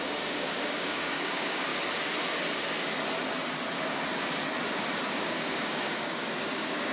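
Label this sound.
train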